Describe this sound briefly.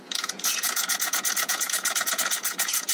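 Dense scratching, rubbing and quick clicking of plastic parts being handled as black plastic intake trumpets are fitted onto a motorcycle's three throttle bodies, with several short pauses.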